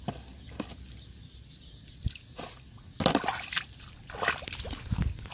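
Bare feet squelching and sucking through thick, wet mud, with small drips and splats. Two louder stretches of squelching come about three and four and a half seconds in.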